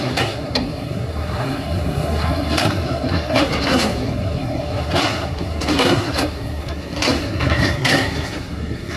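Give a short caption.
Hitachi excavator chipping a felled oil palm trunk with a knife attachment on its arm.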